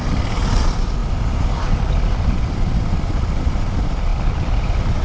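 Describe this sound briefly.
Steady wind rush and road noise from a KTM 390 Adventure X motorcycle cruising at about 70 km/h, the wind buffeting the camera's microphone.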